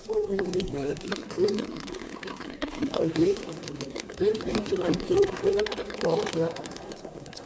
M.Lampis: Voice and Rain